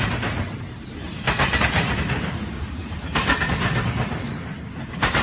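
Union Pacific double-stack intermodal train passing at speed: a steady low rumble of the wheels, broken four times, about every two seconds, by a loud metallic clatter as the wheel sets of each passing well car pound across the diamond rail crossing.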